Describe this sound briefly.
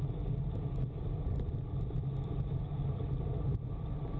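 Wind buffeting the microphone of a camera mounted on a road bike descending at speed.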